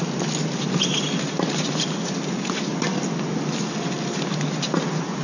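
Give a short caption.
Tennis balls struck by racquets and bouncing on a hard court during a rally.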